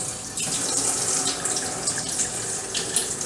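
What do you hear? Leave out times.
Kitchen faucet running steadily, its water splashing onto a silicone ice-shot tray in a stainless steel sink to loosen the frozen ice shots.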